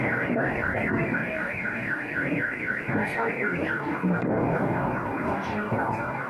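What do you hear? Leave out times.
Explosions at a burning munitions depot.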